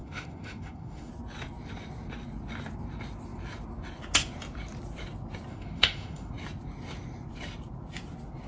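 Handle being screwed by hand into the ratcheting head of a manual pipe threader: faint ticking and rubbing of the threads and handling, a few small ticks a second, with two sharper metal clicks about halfway through and a second and a half later.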